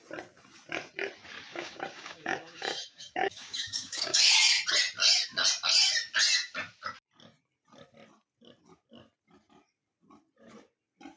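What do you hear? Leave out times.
Piglets grunting and squealing as they are chased and grabbed by hand.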